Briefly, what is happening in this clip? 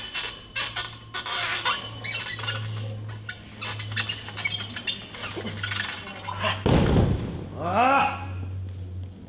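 High bar release attempts in a gym.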